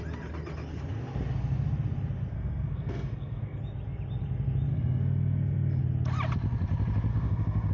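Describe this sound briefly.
Sport motorcycle engine idling steadily, with a few sharp clicks.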